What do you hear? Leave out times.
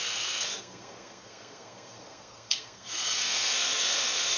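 Two long draws on an Ample Mace sub-ohm vape tank.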